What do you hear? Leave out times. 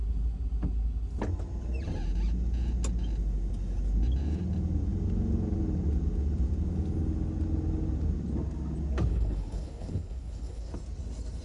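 A 1984 Volkswagen Westfalia camper van's rear-mounted engine running under load with a low rumble that swells and eases as the van manoeuvres on a muddy, slippery dirt road, struggling for grip while trying to turn around.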